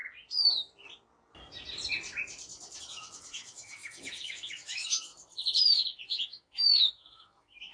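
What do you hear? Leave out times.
A chorus of finches (goldfinch, greenfinch and siskin) singing, with quick chirps, twittering phrases and rapid trills.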